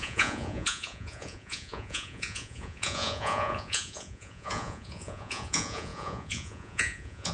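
Metal chopsticks clicking and scraping against a frying pan and bowls, with wet chewing and slurping of stir-fried octopus.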